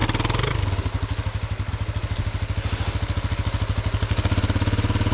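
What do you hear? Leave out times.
Enduro motorcycle engine running steadily under way.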